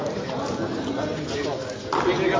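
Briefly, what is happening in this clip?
Frontenis rally.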